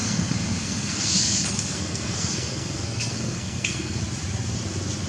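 A steady low rumble, with a few faint clicks and a brief high hiss about a second in.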